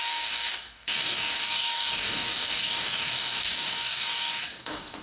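Cordless drill spinning a wire cup brush inside a steel wheel hub's bearing bore, scouring out rust and grime before new bearing races go in: a steady motor whine over a harsh scratchy hiss. It stops briefly about half a second in, starts again, and stops near the end.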